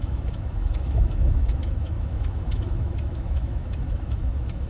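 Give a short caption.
Car driving with a side window down.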